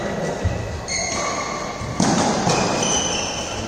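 Badminton rally: a racket strikes the shuttlecock with a sharp crack about two seconds in, echoing in the large hall, amid a few short high squeaks and a softer knock earlier on.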